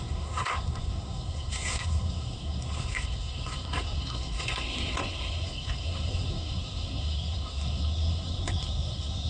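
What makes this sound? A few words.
cricket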